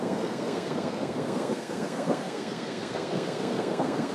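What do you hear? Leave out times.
Small sea waves breaking and washing up a sandy beach.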